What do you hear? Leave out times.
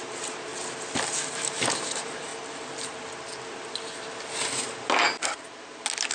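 Metal hand tools clinking and clanking against a steel differential carrier and ring gear on a workbench.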